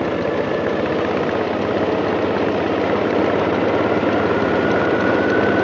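Ride-on scale live steam locomotive running along its track, a steady rough mechanical noise that grows slowly louder, with a faint high steady tone joining in past the middle.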